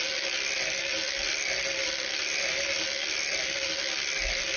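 Erlbacher Gearhart Speedster circular sock knitting machine being cranked steadily round, a continuous rapid ratcheting clatter of its needles working through the cams.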